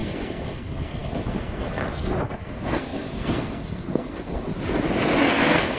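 Wind rushing over the microphone of a camera carried by a snowboarder riding through powder snow, with the hiss of the board sliding through the snow. The rush swells brighter about four and a half seconds in.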